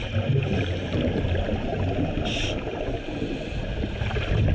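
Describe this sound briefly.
Scuba diver breathing through a regulator, heard underwater.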